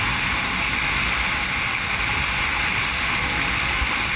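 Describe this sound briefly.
Wind rushing over a helmet-mounted camera as a Kawasaki KLX300 dirt bike rides at speed, its engine running underneath.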